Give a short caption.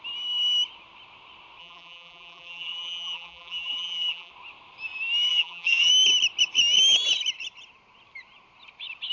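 Ospreys calling: fast runs of sharp, high whistled chirps, with slower single whistles that rise and fall in between.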